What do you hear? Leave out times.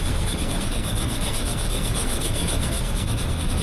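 HB graphite pencil shading on smooth Bristol paper.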